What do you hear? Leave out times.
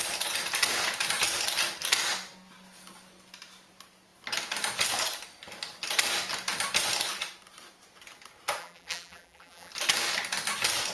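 Tippmann Boss hand-operated leather stitcher sewing through holster leather, its needle and mechanism clacking rapidly stitch after stitch.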